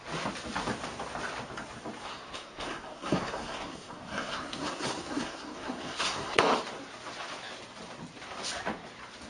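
A dog tussling with rubber balloons: rubbery squeaks and scuffling, with scattered clicks and one sharp loud snap about six and a half seconds in.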